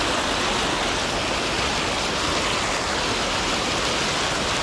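Steady rush of fast, shallow river water churning around rocks and legs.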